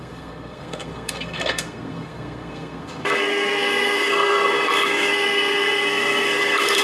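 A few light clicks of metal rods being handled and marked over a low hum. About two and a half seconds in, a bench drill press takes over. Its motor runs with a steady whine as a twist bit drills through a flat metal bar.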